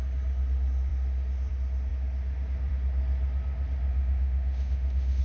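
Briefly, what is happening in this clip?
Canadian National freight train rolling past, its diesel locomotives and cars making a loud, deep, steady rumble.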